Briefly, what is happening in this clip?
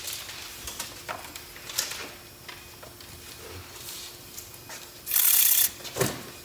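Small metal clicks and scrapes from hand-adjusting the valve gear of an Accucraft Ruby live-steam model locomotive chassis while setting its valve timing; mostly quiet.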